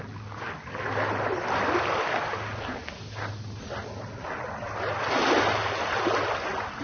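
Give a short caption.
Small waves washing up on a sandy beach at the water's edge.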